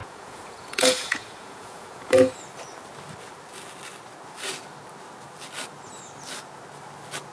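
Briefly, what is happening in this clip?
Sharp knocks of a tool striking timber.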